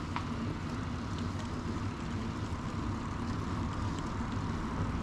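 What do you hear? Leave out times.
Early-1970s Peugeot UJ-10 ten-speed bicycle rolling along, heard from a camera clamped to the bike: a steady low rumble of wind on the microphone and tyres on pavement, with a few faint clicks.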